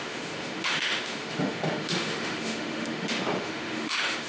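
Street-hockey sticks and ball clacking on a garage floor: a handful of sharp, separate knocks, the loudest about four seconds in.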